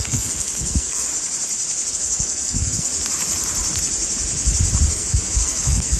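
Steady high-pitched chirring of insects throughout, with soft rustles and light knocks of dry twigs being laid in a stone fire ring, busier in the second half.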